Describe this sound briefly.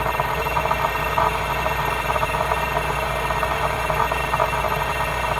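Seagate ST-251 5.25-inch MFM hard drive working under a benchmark: its stepper-motor head actuator steps rapidly and without pause, a dense buzzing chatter over the steady whine of the spinning platters.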